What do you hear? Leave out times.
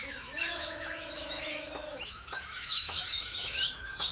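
Many caged lovebirds chattering and trilling at once in a dense, high, unbroken chorus, with runs of rapid ticking notes.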